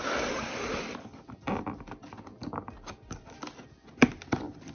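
Handling of a cardboard box: a hand sliding and rubbing over the box for about a second, then fingers picking at the box's flap, giving a string of small clicks and ticks, the loudest about four seconds in.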